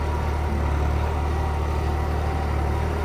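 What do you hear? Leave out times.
New Holland 3630 TX tractor's three-cylinder diesel engine running steadily under load in first gear, pulling a cultivator through dry soil. It grows a little louder as the tractor comes closer.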